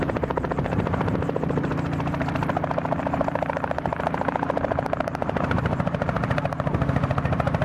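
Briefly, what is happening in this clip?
Robinson R44 Raven I helicopter's rotor and six-cylinder piston engine running steadily as it approaches low, hovers and settles onto its skids, growing slightly louder as it comes closer.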